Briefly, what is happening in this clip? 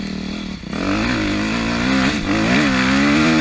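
250cc off-road dirt bike engine revving up and down as the throttle opens and closes, heard from on the bike, with clattering and knocks from the bike working over rough trail.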